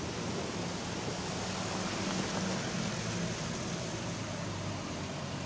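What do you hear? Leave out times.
Vehicle engine running low and steady as an SUV drives slowly past on a rough, waterlogged road, over a steady hiss of street traffic and wind.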